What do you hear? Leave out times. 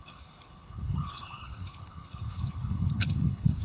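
Birds and insects.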